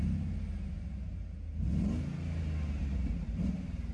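Audi RS6's 4.2-litre twin-turbo V8 running and being revved, its pitch rising about two seconds in.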